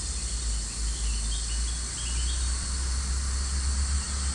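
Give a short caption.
Tropical rainforest insect chorus, a steady high-pitched drone, with scattered faint bird-like chirps.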